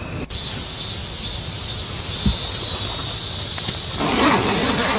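A steady high-pitched chirring of insects, joined about four seconds in by the louder rustle of tent fabric being handled.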